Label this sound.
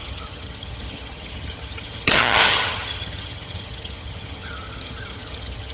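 rock impact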